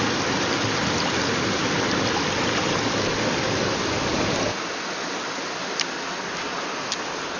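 Mountain creek water rushing steadily over rocks. About four seconds in, the deep part of the rush drops away and a lighter hiss of water remains, with two faint ticks near the end.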